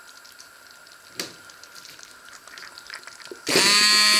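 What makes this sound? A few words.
immersion blender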